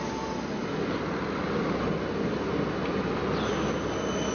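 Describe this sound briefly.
Electric city trams rolling past on street-running track with a steady rumble.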